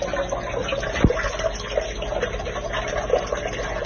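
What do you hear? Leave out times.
Steady rushing, water-like noise with a few sharp clicks.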